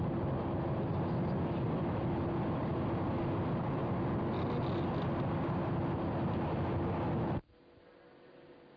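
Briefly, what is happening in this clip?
Loud, steady engine and road drone heard from inside a coach at motorway speed.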